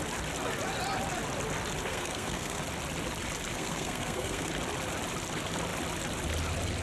Rüttenscheid, Essen, Deutschland - essen, rüttenscheider markt, old market fountain
Am Rüttenscheider Markt. Der Klang des alten, wieder restaurierten Marktbrunnens
At the market place. The sound of the old, now renovated market fountain.
Projekt - Stadtklang//: Hörorte - topographic field recordings and social ambiences
Essen, Germany, 26 April, 13:30